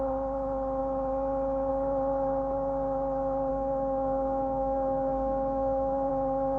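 A football commentator's long drawn-out goal cry: one 'gooool' held at a steady pitch for about eight seconds, its pitch falling away at the end.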